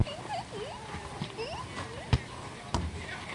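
Children's voices calling out over a gaga ball game, with three sharp knocks of the ball being swatted and hitting the wooden walls of the pit; the loudest comes about two seconds in.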